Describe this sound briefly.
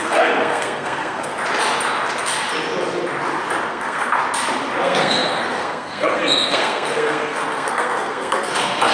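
Table tennis ball clicking repeatedly off the rubber paddles and the table in rallies, each hit a short sharp ping.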